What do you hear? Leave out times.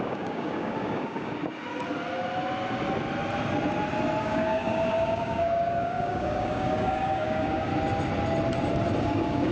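CP series 2240 electric multiple unit pulling out of the station, its traction equipment whining as it accelerates away.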